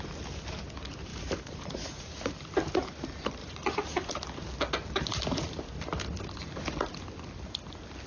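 Hens (a silkie, a Cochin and two silver hens) pecking wet corn and crumble feed from a clear plastic tub: quick, irregular beak taps and clicks, thickest through the middle.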